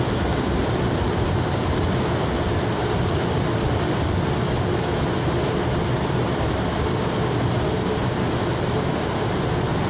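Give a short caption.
Cabin noise inside a 2020 Gillig BRT hybrid-electric transit bus under way.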